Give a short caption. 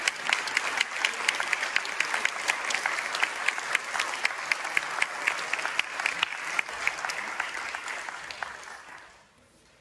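Audience applauding.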